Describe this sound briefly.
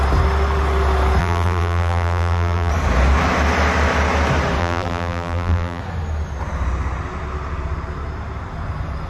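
A DAF CF400 tractor unit's PACCAR six-cylinder diesel idling with a steady low drone.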